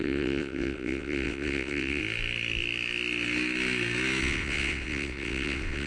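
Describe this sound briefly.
Motorcycle engine running under way.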